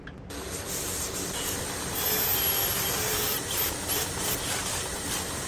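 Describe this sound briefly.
A run of workshop tool sounds: a drill press boring into a wooden board.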